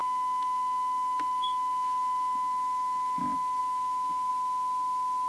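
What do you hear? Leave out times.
Steady single-pitched test tone from the Uniden Uniace 100 CB radio's speaker: the signal generator's modulation tone recovered by the receiver from a strong S9 test signal.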